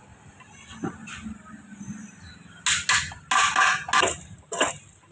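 Sharp metal clinks and knocks, five or six in about two seconds starting around three seconds in, as steel gears, a small bearing and a plate are fitted by hand into an open Sonalika 750 tractor gearbox casing.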